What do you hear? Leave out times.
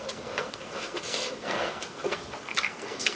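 Close-miked chewing of bean sprout bulgogi: a steady, irregular run of small crunchy clicks as a mouthful is bitten and chewed.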